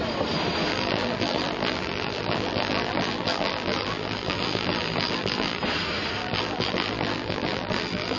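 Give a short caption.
Freight train wagons running past on the next track close by, their wheels clattering and rumbling steadily over the rail joints, with short high squeals from the wheels now and then.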